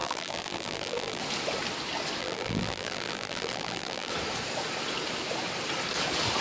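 Water running and trickling from a partly frozen waterfall over the ice: a steady, even rush. A few short sharp sounds come near the start and near the end, and a low thump comes about two and a half seconds in.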